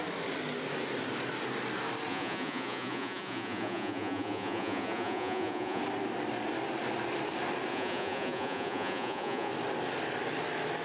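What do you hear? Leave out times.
A pack of dirt-track semi late model race cars running around the oval, several engines overlapping in a loud, steady drone, their pitches sliding as the cars pass.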